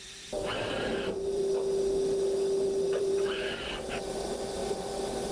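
DMU 50 CNC machining centre running inside its enclosure: a steady spindle tone under a loud rushing noise that comes on suddenly about half a second in.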